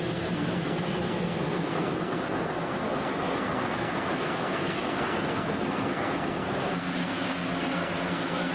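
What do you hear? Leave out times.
Slovenian Railways steam locomotive 25-026 running along the line, heard from its cab window: a steady rush of running noise and wind with a low hum that comes and goes in stretches.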